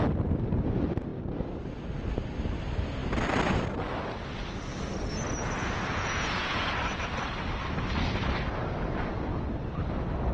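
Wind buffeting the microphone of a camera on a moving vehicle, over a steady low rumble of driving noise, with stronger gusts at the start and about three and a half seconds in.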